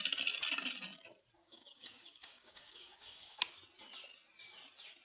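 Steel pliers with welded-on nail tips being opened and closed in the hand, their metal parts clicking: about four separate sharp clicks over a couple of seconds.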